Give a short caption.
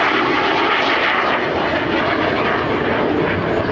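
Romanian Air Force MiG-21 fighter's single turbojet engine in flight, a loud, steady jet noise that holds its level throughout.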